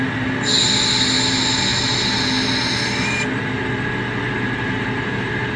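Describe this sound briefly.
CNC turret lathe cutting a thread on a metal part.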